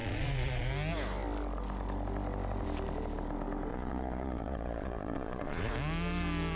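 Gas chainsaw engine revving up and down, easing to a lower, rougher running speed, then revving up sharply about five and a half seconds in and holding at full throttle.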